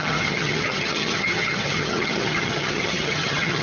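Steady background noise with a trickling, running-water quality, with a few faint short ticks or chirps.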